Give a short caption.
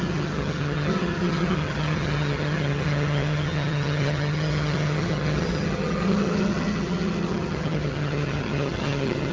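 BMW S1000R's inline-four engine running at steady part-throttle on the road, its note wavering a little.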